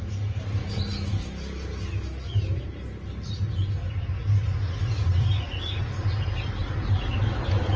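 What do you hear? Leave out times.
A small caged mammal giving repeated short, high squeaks that fall in pitch, over a steady low rumble.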